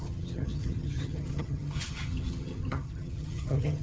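Classroom room noise: a steady low rumble with scattered small clicks and paper rustles, and faint murmured voices.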